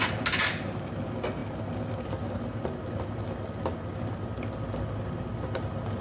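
Stew simmering in a stainless-steel pot on an induction cooktop, under a faint steady hum. There are two brief loud clatters about half a second and half a second in. Then a ladle stirs through the stew with a few light clicks against the pot.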